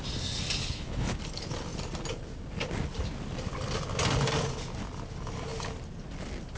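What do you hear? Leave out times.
A metal instrument trolley being wheeled along, its frame and the supplies on it rattling.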